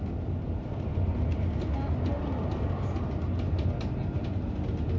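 Double-decker bus running, heard from inside the passenger cabin: a steady low engine and road rumble with a few light clicks.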